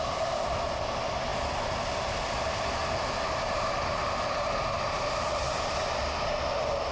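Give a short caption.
Electric metro train (Singapore MRT, Thomson–East Coast Line) running in a tunnel, heard from inside the car: a steady rumble of wheels on rail under a motor whine that slowly falls in pitch as the train slows into the station.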